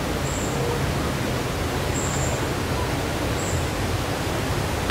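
Outdoor ambience: a steady low rumble and hiss, with a faint, short, very high chirp repeating about every second and a half.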